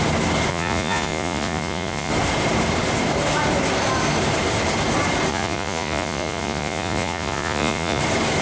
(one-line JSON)
{"title": "Ln., Huacheng Rd., Xinzhuang Dist., New Taipei City - Sound from Factory", "date": "2012-02-13 14:18:00", "description": "Sound from Factory\nZoom H4n +Rode NT4", "latitude": "25.06", "longitude": "121.47", "altitude": "12", "timezone": "Asia/Taipei"}